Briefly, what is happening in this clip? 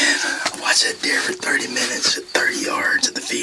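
A man talking close to the microphone, his words not made out.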